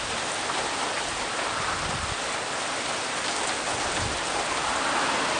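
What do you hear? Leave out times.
Steady rain from a tropical-storm thunderstorm, falling and splashing on surfaces, with a few sharper drop ticks.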